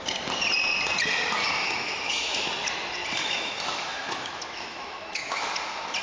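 Badminton doubles rally on an indoor court: shoe soles squeaking on the court floor over several seconds, with a few sharp racket strikes on the shuttlecock.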